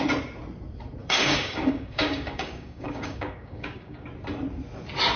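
Scattered metallic knocks and clicks with some scraping as a transmission bell housing on an engine-and-gearbox assembly is handled; the loudest knock comes about a second in.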